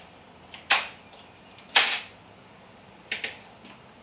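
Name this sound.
control clicks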